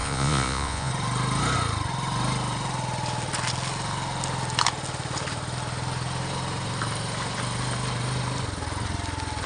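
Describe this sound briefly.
Suzuki motorcycle engine running while being ridden, heard from the rider's seat.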